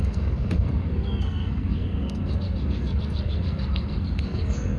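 Small birds chirping, with a quick high trill repeating through the second half, over a steady low wind rumble on the microphone. One light click about a second in, as a putter strikes a golf ball.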